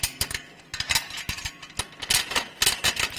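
Steel bracket hardware clicking, scraping and clinking in quick rattling runs as a long flange head bolt is worked through the bushing and the pivot-tube brackets on a front blade.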